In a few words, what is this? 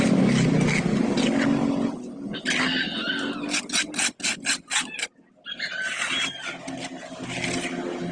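hoe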